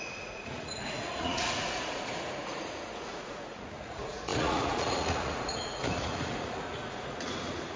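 Sneakers squeaking on a wooden gym floor during an indoor floorball game: many short, high squeals at different pitches. A sharp knock comes about four seconds in, and a smaller one just under six seconds in, from stick and ball play.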